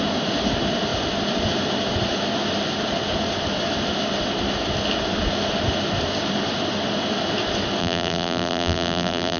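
Steady mechanical background noise: an even whoosh with a faint hum, unchanging throughout.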